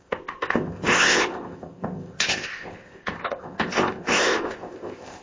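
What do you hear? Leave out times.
Cordless impact driver running in several short bursts, rattling as it backs screws out of a steel instrument case.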